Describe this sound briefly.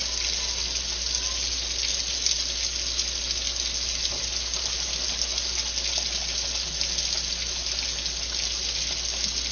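Kitchen faucet running steadily into a metal sink while lathered shoelaces are rinsed by hand under the stream.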